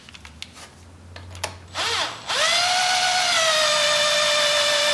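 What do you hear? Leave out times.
Cordless drill turning a homemade threaded-rod tool into an ATV's CVT secondary clutch to open it and slacken the drive belt.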